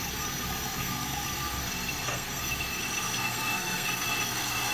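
Brake lathe running, turning a brake disc to machine off the worn lip at its rim, with a steady high metallic whine that grows slightly louder near the end.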